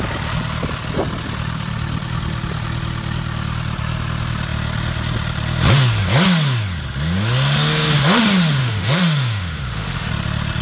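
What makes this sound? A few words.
motorcycle engine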